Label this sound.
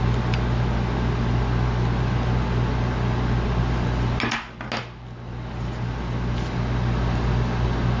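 room hum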